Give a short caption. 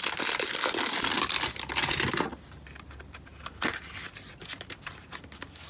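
Plastic cosmetics packaging being handled and opened: clear plastic bags and wrappers crinkling and tearing, with scattered sharp clicks and taps of small plastic makeup items being picked up and set down.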